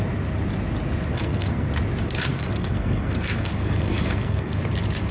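Scissors snipping through a rhinestone transfer sheet, the clear transfer tape holding the stones, in a few separate cuts about a second apart. A low steady hum lies underneath.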